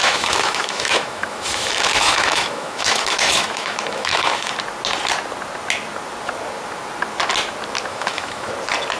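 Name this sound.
plastic bag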